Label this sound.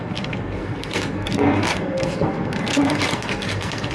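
spoon and bowl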